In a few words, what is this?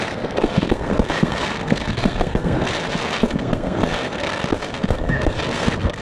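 fireworks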